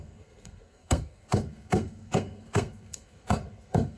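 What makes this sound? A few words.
axe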